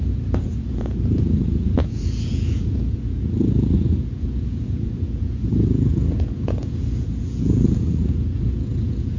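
An American Ringtail cat purring steadily while being stroked. The low purr swells and eases about every two seconds as the cat breathes in and out.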